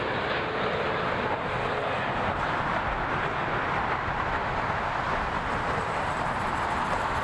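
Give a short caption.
Air France Boeing 777 on landing approach passing low overhead: steady jet engine noise that swells and holds.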